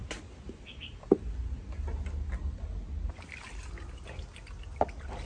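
Water splashing and dripping in a plastic tub as hands stir it, with a few small sharp splashes early on and a livelier stretch of splashing in the second half.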